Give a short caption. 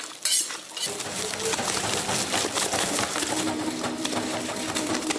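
Rice-cake pounding machine running, working steamed glutinous rice into dough in a granite bowl with a steady motor hum and clatter.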